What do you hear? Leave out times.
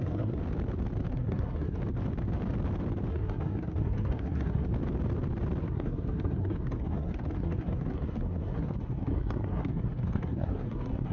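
Motorcycle engine running under way with a rush of wind and road noise.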